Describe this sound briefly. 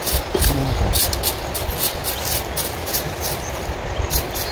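Outdoor grass clearing with hand tools: rapid light ticks and scrapes from the tools, wind buffeting the microphone in irregular low rumbles, and a faint steady hum throughout.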